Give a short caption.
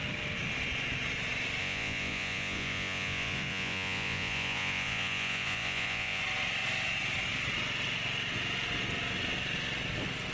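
Twin small engines of a motorized outrigger fishing boat running steadily under way, with water rushing past the hull. The owner says the engines are worn and short of maintenance.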